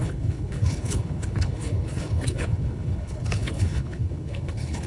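Sugarcane stalks being bitten and chewed: irregular sharp crunching and cracking of the fibrous cane.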